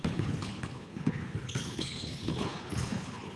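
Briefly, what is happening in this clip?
Basketballs being dribbled on a hardwood gym floor: a run of sharp bounces from more than one ball, echoing in the large hall. Short high sneaker squeaks come in between the bounces.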